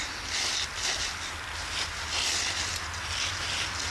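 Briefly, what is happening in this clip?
Dry fallen leaves rustling and crackling in quick irregular bursts as a beagle noses and shoves them about, covering something in the leaf litter.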